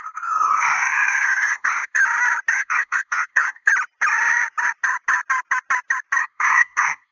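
Red junglefowl hen cackling: one long drawn call, then a rapid run of short clucks, about four a second, that stops abruptly near the end.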